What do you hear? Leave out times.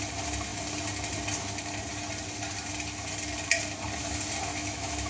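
Table-top stone wet grinder running with rice in it: two stone rollers turning in the stainless steel drum, a steady hum over a constant rattle.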